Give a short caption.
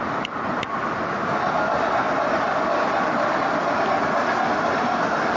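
Gauge 1 model of a class 52.80 steam locomotive running along the layout's track, pulling its train.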